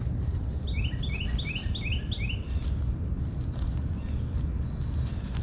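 A songbird singing a quick series of about eight repeated notes, around four a second, for about two seconds, over a steady low rumble.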